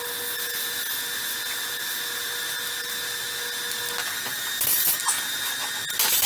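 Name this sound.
TIG welder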